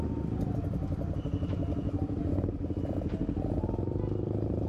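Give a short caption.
Honda CBR250RR's parallel-twin engine heard from the rider's seat, with low wind rumble.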